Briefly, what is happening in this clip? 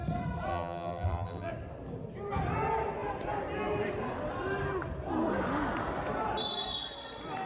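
A basketball being dribbled and bouncing on a gym floor during play, with voices throughout and the echo of a large hall.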